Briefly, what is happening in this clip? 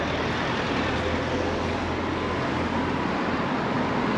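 Steady city street ambience: road traffic running past with a low rumble, no single event standing out.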